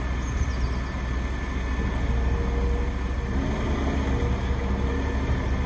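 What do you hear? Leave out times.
Diesel engine of a road-rail excavator running steadily as it travels along the railway track, with a low rumble under it.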